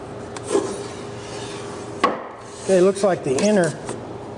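Cedar boards of a folding table knocking and rubbing together as its legs and braces are folded down by hand, with a sharp wooden knock a little over one and a half seconds in. A short wavering pitched sound follows about two and a half seconds in and is the loudest part, then a few light clicks near the end.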